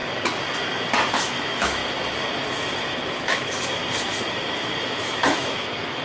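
Scattered light clicks and taps of a spoon and spice containers over a steady low hiss, as ground spices are added to a pot of rice.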